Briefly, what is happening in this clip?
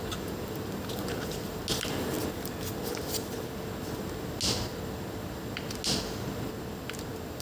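Scattered sharp clicks and snips of small hand tools working on the parts of a handheld phone gimbal during a battery and board replacement.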